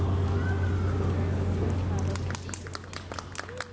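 An a cappella choir's final held chord ends, leaving a steady low hum that stops about two and a half seconds in. A few voices call out and scattered hand clapping from listeners starts about two seconds in and grows.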